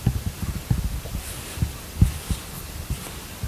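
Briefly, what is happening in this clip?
Domestic cat purring close to the microphone while being stroked.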